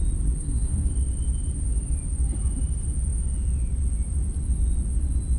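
A high, steady, fast-pulsing insect trill over a low rumble of wind on the microphone, with a few faint short high chirps.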